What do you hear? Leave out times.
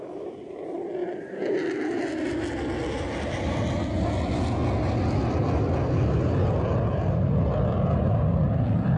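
Military fighter jet flying past.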